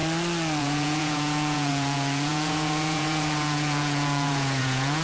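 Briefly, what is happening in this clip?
Petrol chainsaw engine, deliberately overdriven and clipped to near full loudness.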